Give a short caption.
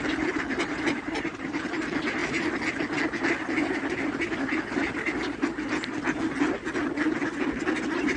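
A large flock of mallard ducks quacking without pause, many calls overlapping throughout.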